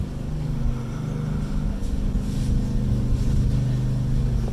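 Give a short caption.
A vehicle engine idling steadily.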